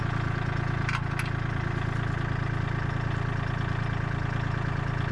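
Kubota compact tractor's diesel engine idling steadily, with two short clicks a little over half a second in.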